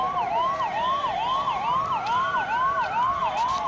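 Police vehicle siren in a fast yelp, about three quick pitch sweeps a second, with a second, slower wail rising and falling underneath it.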